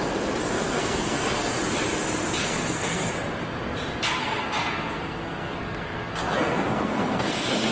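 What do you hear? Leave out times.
R68A subway train pulling into the station and slowing to a stop, with a steady rumble of wheels on rail.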